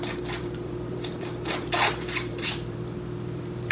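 Wet mouth sounds of someone sucking and gnawing meat off a pigtail bone held in the fingers: a run of short lip smacks and slurps, loudest about two seconds in.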